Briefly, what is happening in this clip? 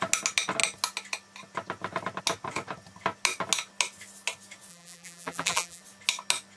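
A spoon scraping and tapping against a ceramic baking dish as mashed potato is pressed and spread in it. Irregular light clicks.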